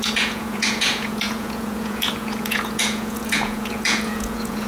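Close-miked wet chewing and lip smacking of beef kaldereta and rice eaten by hand: irregular short, sharp mouth clicks and smacks, about two a second, over a steady low hum.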